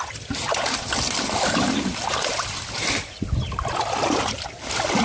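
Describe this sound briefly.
Hands sloshing and splashing in shallow muddy water, stirring the mud in irregular bouts while groping for catfish.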